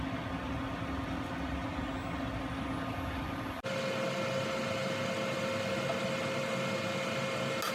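Steady hum of a portable induction cooktop running under a pan of stir-frying vegetables. The hum's pitch changes abruptly about three and a half seconds in, and a few sharp clicks of a wooden spatula against the pan come near the end.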